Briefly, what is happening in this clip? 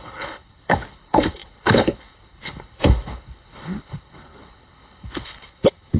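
Irregular wooden knocks of logs and boards being handled and struck with a hatchet.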